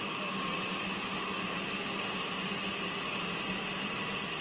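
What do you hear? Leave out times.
Sawmill log band saw and its carriage machinery running, a loud steady drone with a high whine.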